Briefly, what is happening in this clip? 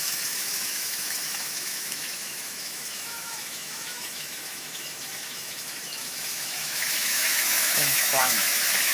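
Raw beef dropped into a hot oiled steel wok, starting to sizzle the instant it hits, with a few sharp clicks of the metal spatula against the wok.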